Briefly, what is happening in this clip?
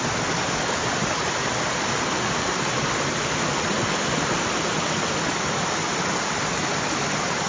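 Waterfall rushing, a steady even roar of falling water.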